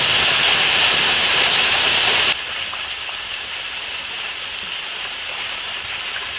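Steady rain falling on foliage. About two seconds in it cuts suddenly to quieter rain falling into a water-filled basin, with single drops heard separately.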